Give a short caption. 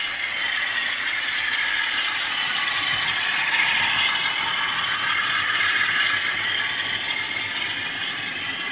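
A 4mm-scale model train running past: model Cemflo cement wagons clatter along the track, with the recorded Class 40 diesel engine sound from the locomotive's Howes sound unit.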